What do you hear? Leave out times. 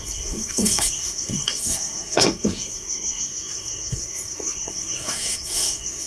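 A steady, high, pulsing cricket trill, with scattered soft knocks and scrapes as a wooden ruler is moved and chalk lines are drawn on cotton cloth.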